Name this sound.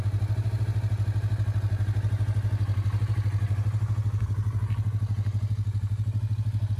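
motorcycle engine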